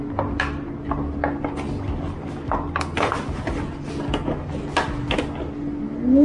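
Plastic toy packaging being pulled open by hand: irregular sharp crackles and clicks. Near the end a voice calls out one long, drawn-out word.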